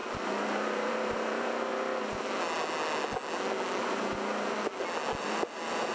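Off-road race truck's engine and drivetrain running hard, heard from inside the caged cab, with sharp knocks about once a second.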